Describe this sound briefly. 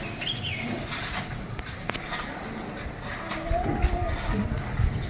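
Birds calling: a run of short, evenly repeated high chirps with harsher, crow-like calls among them.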